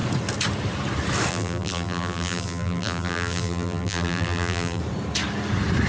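A machine engine running steadily, overlaid by five sharp scrapes or clacks about a second apart as metal hoes push and spread wet concrete over a roof slab.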